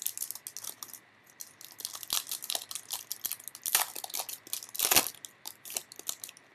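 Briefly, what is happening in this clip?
Foil wrapper of a trading-card pack being torn open and crinkled.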